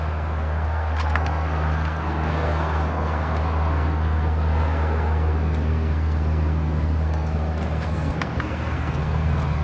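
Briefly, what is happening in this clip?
A vehicle engine idling steadily, a low even hum that holds through the whole stretch.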